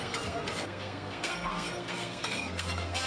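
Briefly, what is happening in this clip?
A metal spatula clinks and scrapes in quick bursts against the round iron jianbing griddles as crepes are folded and lifted.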